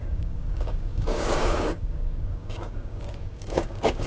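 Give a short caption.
Chef's knife cutting through the crisp baked crust of a potato-filled börek on a wooden board: crust crackling in small crunches with short scrapes of the blade.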